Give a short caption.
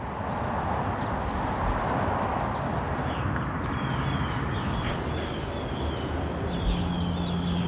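Outdoor summer ambience: insects keeping up a steady high-pitched drone.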